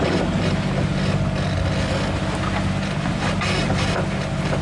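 A sailing catamaran's engine runs steadily while motor-sailing: a constant low hum, with the steady rush of water along the hulls.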